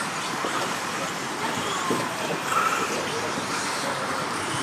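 Radio-controlled 4WD off-road buggies racing around a track: faint motor whine rising and falling in pitch as they accelerate and brake, over a steady hiss, with a few light knocks from the cars.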